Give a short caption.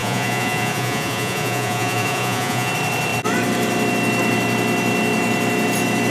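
Steady drone of ship's engine-room machinery running, with a few steady tones over a low hum.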